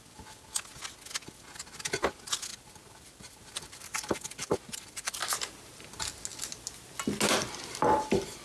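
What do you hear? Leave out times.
Scattered handling noises of an adhesive vinyl decal being applied to a tumbler: transfer backing crinkling and peeling, and a squeegee rubbing the vinyl down.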